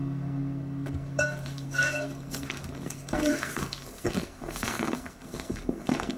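Rubber spatula folding stiff meringue into pancake batter in a glass bowl: irregular soft scraping and squelching of the foam, with light clicks of the spatula against the glass.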